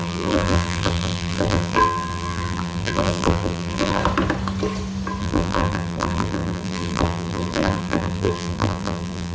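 Wooden spoon stirring and scraping cauliflower and potato pieces around an aluminium pot, with irregular knocks against the pot, while the vegetables fry in oil and masala.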